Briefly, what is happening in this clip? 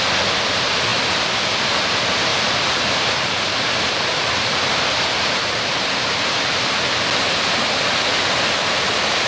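Kuang Si Falls' cascade: water rushing steadily over the rocks in an unbroken roar of white noise.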